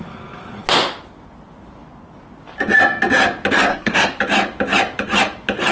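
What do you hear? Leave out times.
Gas torch hissing steadily during brazing, broken by a few scattered clicks and one sharp click.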